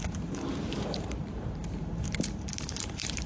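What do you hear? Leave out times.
Wrapper of a Panini NBA Hoops trading card pack being torn open and crinkled by hand.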